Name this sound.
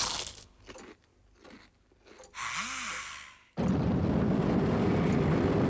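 sound effects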